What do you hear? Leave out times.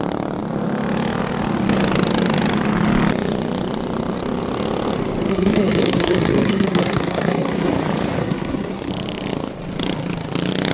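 Minibike engines running hard and revving as several bikes race on a dirt track. The pitch rises and falls and the sound swells as the bikes accelerate and pass.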